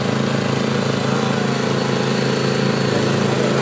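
An engine running steadily at idle: an even, unchanging hum.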